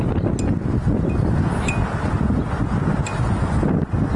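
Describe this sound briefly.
Wind buffeting the camera's microphone outdoors.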